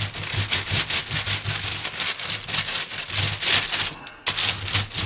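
Rolling pin pressed and rolled over baking paper on a sticky muesli-bar mass, the paper crinkling and rustling in a dense crackle, with a brief pause about four seconds in.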